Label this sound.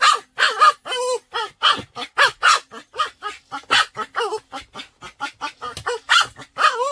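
dog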